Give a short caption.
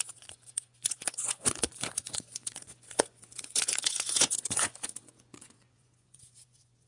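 Foil wrapper of a Pokémon card booster pack being torn open and crinkled by hand.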